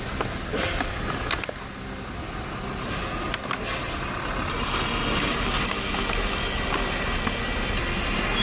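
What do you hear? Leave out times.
Steady low outdoor rumble, with scattered clicks and rustles from a cardboard toy box being handled and torn open.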